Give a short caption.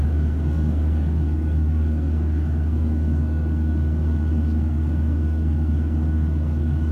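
Steady in-cabin drone of a Boeing 737-700 climbing out after takeoff, heard from a seat over the wing.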